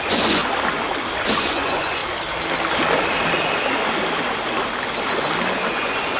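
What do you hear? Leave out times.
Flowing river water, a steady trickling rush.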